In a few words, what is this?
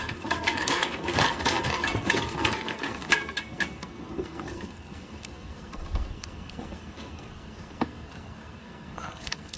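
mobility scooter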